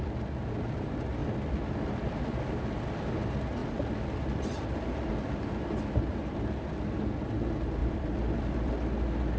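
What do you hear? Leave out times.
Inside a moving car in very heavy rain: a steady low rumble of the car and its tyres on a flooded road, growing heavier for a stretch mid-way, under a constant hiss of rain on the windscreen, with the wipers sweeping.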